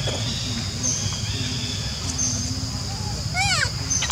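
A young macaque gives a short high-pitched squeal that falls in pitch, about three and a half seconds in, over a steady high drone of insects.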